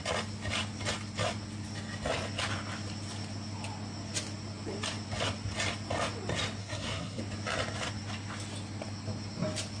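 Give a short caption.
Steel trowel scraping and tapping on wet cement mortar as it is smoothed: a run of short, irregular scrapes and clicks over a faint steady hum.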